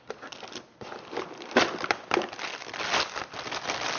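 Clear plastic wrapping crinkling and rustling as a small wrapped item is pulled from a cardboard box and handled. A few light clicks at first, then steady crinkling from about one and a half seconds in.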